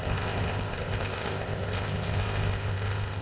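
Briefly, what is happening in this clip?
Snowmobile engine running under throttle, its pitch rising and falling as the rider speeds up and eases off.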